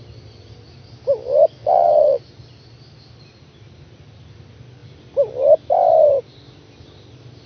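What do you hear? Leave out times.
Spotted dove cooing.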